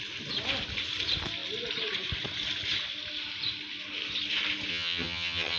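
Water from a garden hose spraying onto a JCB 3CX backhoe loader, a steady hiss and splash.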